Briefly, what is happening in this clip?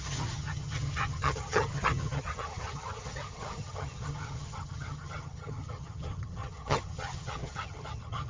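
Dogs panting hard, out of breath after running and playing, with a steady low rumble underneath.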